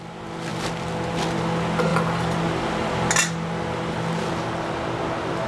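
A metal bowl scooping in a woven plastic sack: rustling and scraping with a few light clinks, the loudest a sharp metallic clink about three seconds in, over a steady hum.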